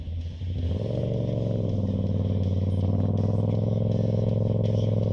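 Motorcycle engine, the rider's Yamaha MT-07 parallel twin, running under the rider as the bike rides along. Its note rises a little about half a second in, then holds steady.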